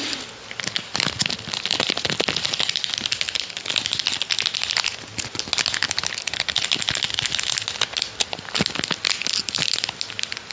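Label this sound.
candy wrapper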